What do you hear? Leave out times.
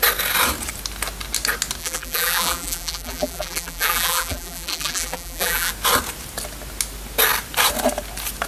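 A raw pear being peeled with a vegetable peeler, the blade scraping off strips of skin in repeated short strokes.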